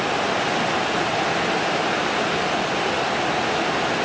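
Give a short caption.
Heavy rain pouring steadily onto a corrugated metal roof and tiled roofs, an even, unbroken hiss.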